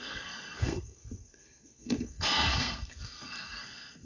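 A free diver at the surface breathing hard through a snorkel: a weaker breath at the start and a louder rushing one about halfway through, with low knocks and splashes between.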